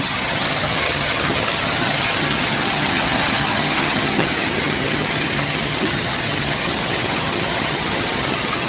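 Steady rush of a rocky stream's flowing water, easing slightly near the end, with a few faint knocks.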